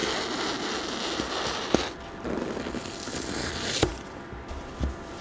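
Utility knife blade slicing through a foam squishy to trim off the excess: crackly scraping strokes, with a sharp click about two seconds in and another near four seconds.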